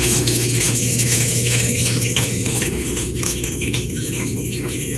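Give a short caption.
Steady running, splashing water with a faint steady hum underneath, as from the water feature of a snake vivarium.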